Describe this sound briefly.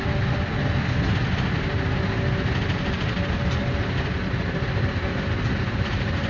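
Running noise of an AVE high-speed train at speed, heard from aboard.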